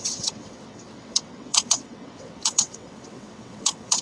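About seven sharp, faint clicks of computer keys, mostly in quick pairs, after a brief soft hiss at the start.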